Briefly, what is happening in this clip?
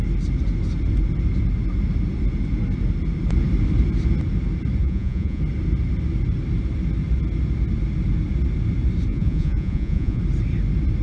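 Steady cabin noise inside a Boeing 737 airliner on low approach: a deep rumble of engines and airflow, with a faint steady high whine above it.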